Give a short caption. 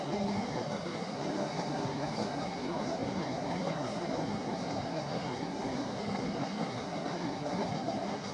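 GB Railfreight Class 66 diesel locomotive 66720.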